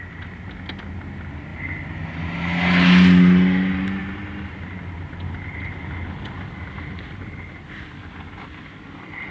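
Car on the move, with steady engine and road noise heard from inside. About three seconds in, a louder swell of engine and tyre noise rises and fades over about two seconds.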